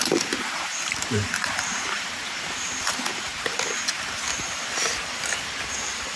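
Short high chirps of night insects repeating about once a second, with scattered light clicks and taps as food and a spoon are handled on banana leaves and a bamboo tube.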